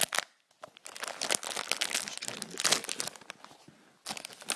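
Foil-lined plastic crisp packet (Baked Wotsits) crinkling and rustling close to the microphone as it is handled and pulled open. It comes in bursts, with a short pause about half a second in and a quieter spell just before the end.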